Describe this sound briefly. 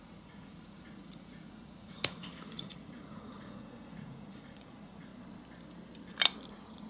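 Scattered small clicks and taps of die-cast toy truck parts and a small screwdriver being handled during reassembly, against a low steady hum.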